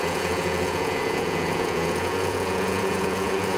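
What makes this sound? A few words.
mixer grinder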